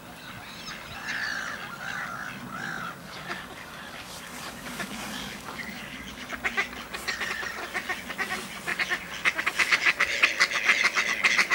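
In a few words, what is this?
duck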